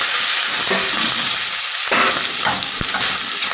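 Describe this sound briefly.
Boiled lamb lung, heart and spleen sizzling as they fry in a stainless steel pan. A slotted spatula stirs them, scraping and knocking against the pan.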